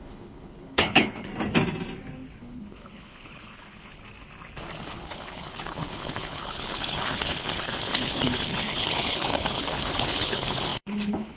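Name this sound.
frying pan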